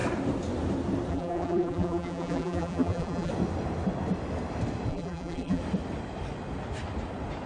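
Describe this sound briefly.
JR 185 series electric multiple unit pulling out past the platform.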